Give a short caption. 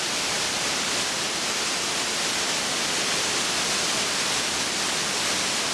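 Glacier-fed Trümmelbach Falls: meltwater rushing and churning through a narrow rock gorge, a loud, steady rush of water with no breaks.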